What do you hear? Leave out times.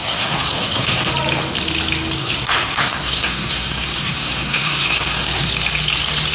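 Pork rib pieces sizzling and crackling as they fry in a pan.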